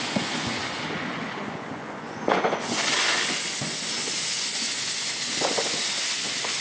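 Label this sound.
fireworks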